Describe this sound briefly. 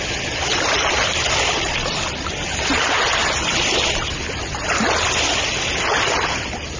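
Sea surf washing over a rocky shore.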